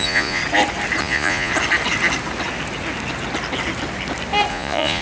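Mallard ducks quacking: a few short calls right at the start, another about half a second in, and a couple more near the end.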